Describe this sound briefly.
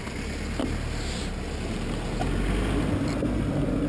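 Wind buffeting a handlebar-mounted GoPro Hero 2 on a moving bicycle.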